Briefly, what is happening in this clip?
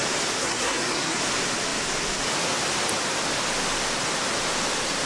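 Steady rush of flowing water.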